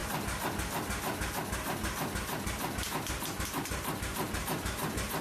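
Century-old Kromhout hot-bulb marine engine running at a slow, steady idle, with an even beat of about four to five strokes a second.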